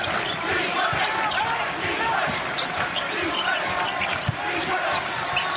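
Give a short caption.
Arena crowd noise of many voices over a basketball being dribbled on a hardwood court.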